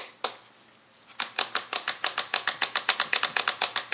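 Small slide switches on a jukebox amplifier's circuit board being flicked back and forth, a few single clicks and then a fast, even run of about seven clicks a second, working contact cleaner into oxidized switch contacts.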